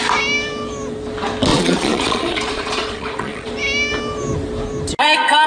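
Kitten meowing twice, high-pitched, while milk is poured from a carton into a plastic tub, with a sharp knock about a second in and a steady hum underneath.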